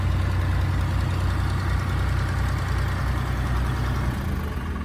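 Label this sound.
tractor engine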